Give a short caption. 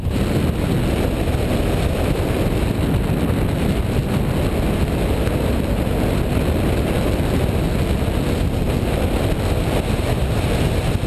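Steady wind rushing over the microphone of a camera mounted on a hang glider in flight, a loud, even rumble that doesn't let up.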